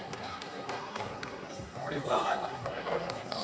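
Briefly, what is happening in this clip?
Basketball game in a gymnasium: a ball bouncing on the hardwood court and sneaker and play noise throughout.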